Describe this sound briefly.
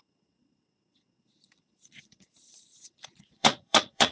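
Gloved hands handle a trading card and a clear plastic card holder, making soft rustles and small clicks.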